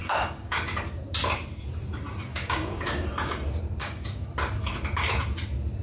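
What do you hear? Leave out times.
Hot cooking oil on a gas stove crackling and popping: scattered, irregular sharp pops, a few at a time, over a low steady hum.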